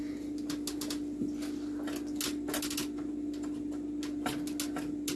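Irregular light clicks and taps of small objects being handled, a few sharper ones about two seconds in, over a steady faint low hum.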